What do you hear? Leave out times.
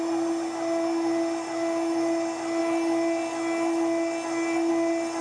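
CNC router spindle whining steadily as an end mill cuts aluminium, with a hiss of cutting.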